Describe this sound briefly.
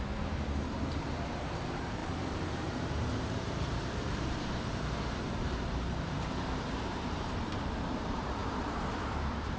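Steady city street traffic: vehicles running and passing on the road.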